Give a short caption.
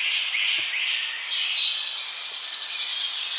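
Small birds chirping and singing, many short overlapping calls and quick trills, over a faint steady background hiss.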